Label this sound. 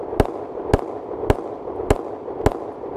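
pistol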